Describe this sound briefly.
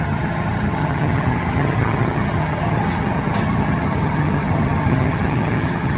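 New Holland TC5070 combine harvester running as it harvests maize with its corn header, a steady low engine and machinery drone.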